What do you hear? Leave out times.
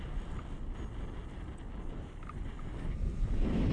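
Airflow rushing over an action camera's microphone during a paraglider flight.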